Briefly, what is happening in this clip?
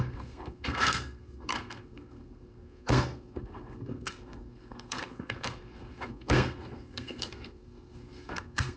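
Plastic LEGO bricks clicking and clattering as they are handled and pressed together, in irregular clicks with a few sharper snaps scattered through.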